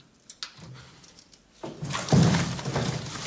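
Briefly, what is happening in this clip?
Ballot box being opened and rummaged: a few light knocks and taps as the lid is lifted.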